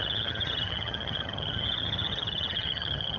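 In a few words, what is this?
frogs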